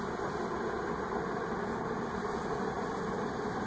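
Steady machine-like hum with no distinct events.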